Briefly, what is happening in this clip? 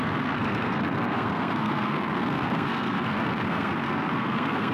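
Rocket launch: the engine exhaust roars steadily at an unchanging level.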